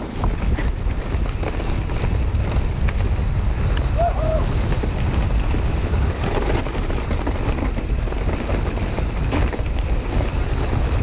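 Wind buffeting an action camera's microphone on a mountain bike riding fast down a dirt singletrack: a steady low rumble, with the tyres rolling over dirt and a few light knocks from the bike.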